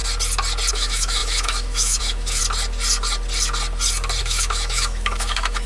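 Metal bench plane shaving a maple strip in repeated short strokes. The strokes stop about four and a half seconds in, followed by a few light knocks.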